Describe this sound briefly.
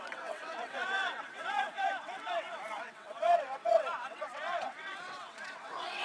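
Rugby players shouting short calls to one another across the pitch during a tackling drill, several voices overlapping in quick bursts.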